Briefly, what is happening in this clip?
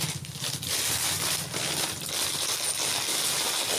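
Plastic shopping bags rustling and crinkling as hands rummage through them, with sharp crackles throughout.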